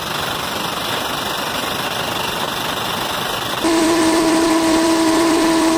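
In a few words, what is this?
pulse jet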